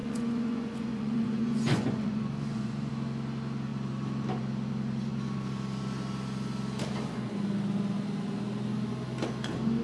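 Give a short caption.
Rear-loading garbage truck's engine running steadily, its pitch rising briefly a few times, with repeated sharp knocks and clatters as plastic wheeled trash carts are tipped and banged against the hopper.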